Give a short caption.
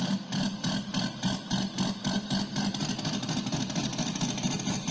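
An engine running steadily.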